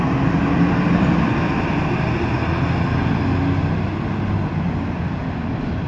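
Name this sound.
fire engine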